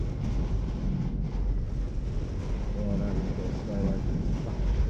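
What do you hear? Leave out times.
Hurricane-force tropical cyclone wind and driving rain buffeting a car, heard from inside the cabin: a loud, steady rush with a deep rumble.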